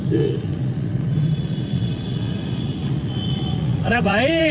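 Traffic and a car's engine heard from inside the car, a steady low hum under road noise. About four seconds in, a man calls out loudly with a rising and falling voice.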